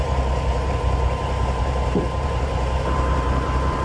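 A fishing boat's engine running steadily: a low, even hum with a faint steady whine above it.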